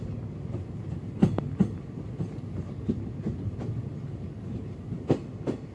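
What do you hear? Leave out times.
Passenger train coach running along the track, heard from the open doorway: a steady rumble of wheels on rail with sharp clicks as the wheels cross rail joints.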